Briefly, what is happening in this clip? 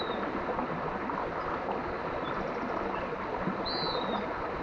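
Mountain stream flowing steadily.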